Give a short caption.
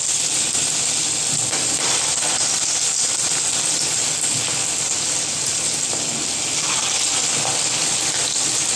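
Cabbage pakoras deep-frying in hot mustard oil in a kadai.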